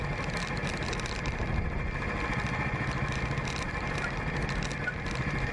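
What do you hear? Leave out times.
Motorcycle engine running steadily while riding, picked up close to the front wheel, with wind and tyre noise over the microphone.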